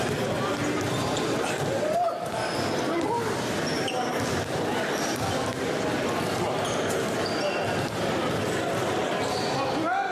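Basketballs bouncing on a hardwood gym floor during dribbling drills, with many overlapping voices chattering in the large, echoing hall.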